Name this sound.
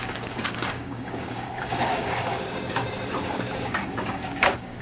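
telephone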